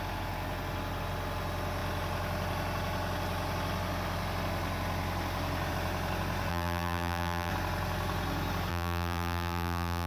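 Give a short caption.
Kubota M5660SU tractor's four-cylinder diesel engine running steadily while the tractor moves a loaded cart on its loader forks, growing gradually louder.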